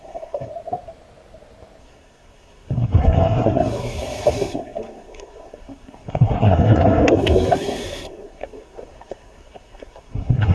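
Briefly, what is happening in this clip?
Scuba diver's breathing heard underwater.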